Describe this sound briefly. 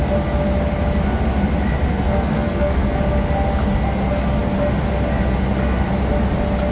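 Steady cabin noise inside a Boeing 777-300ER airliner: a deep rumble of its GE90 engines and airflow with a few steady whining tones over it.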